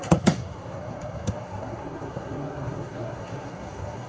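A football struck hard in a shot-speed test: two sharp thuds a fraction of a second apart, the boot hitting the ball and then the ball hitting the inflatable goal.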